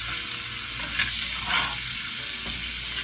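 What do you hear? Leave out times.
Butter sizzling steadily in a cast iron skillet around filet mignon steaks as they are butter-basted with a metal spoon, with a few short clinks of the spoon against the pan.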